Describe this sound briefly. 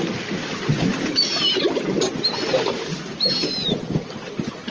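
Seabirds calling.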